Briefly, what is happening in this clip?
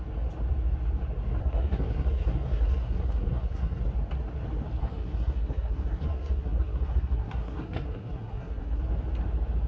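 Fishing boat's engine running with a steady low rumble and hum, mixed with wind buffeting the microphone and waves against the hull.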